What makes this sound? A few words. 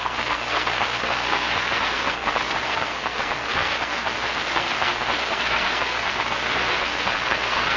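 rain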